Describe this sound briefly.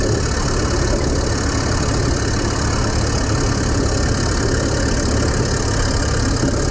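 Caterpillar D7 3T crawler dozer's four-cylinder diesel engine running steadily as the dozer drives across the field.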